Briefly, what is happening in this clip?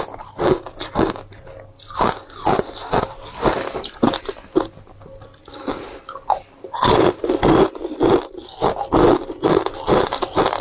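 Close-miked crunching and chewing of hard molded ice between the teeth.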